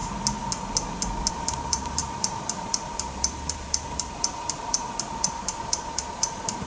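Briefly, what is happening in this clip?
The small weight-driven pendulum clock held by a Karl Griesbaum whistler automaton ticking with fast, even ticks: the serviced clock movement running.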